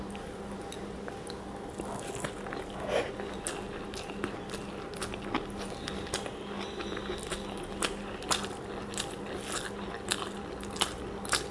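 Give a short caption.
Close-miked chewing of rice and fried greens, with many small sharp crunches and mouth clicks scattered throughout, over a steady low hum.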